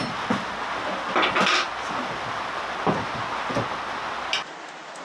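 Scattered light clinks and knocks of small hard objects being handled, over a steady hiss of rain on the roof. The hiss drops suddenly near the end.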